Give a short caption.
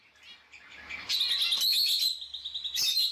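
Lovebirds calling: a rapid, irregular run of short, high-pitched chirps and screeches with brief pauses between bursts.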